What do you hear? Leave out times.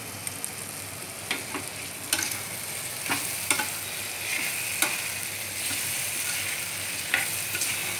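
Taro (arbi) pieces and onion-tomato masala sizzling in a metal kadai while a slotted metal spatula stirs and scrapes through them, with short clicks of the spatula on the pan.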